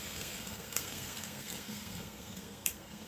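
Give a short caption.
N scale F7 model locomotive running along the track.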